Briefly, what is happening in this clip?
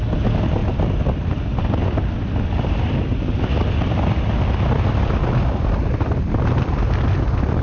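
Wind buffeting the microphone of a camera mounted on a BMW R1250GS Adventure motorcycle under way.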